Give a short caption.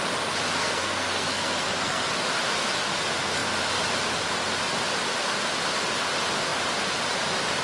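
Steady, even rushing noise of a flowing river, with a faint low hum beneath it.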